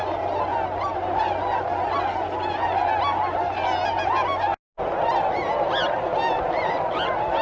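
A flock of swans calling in flight: many overlapping honking calls at once. The sound drops out for a moment about four and a half seconds in.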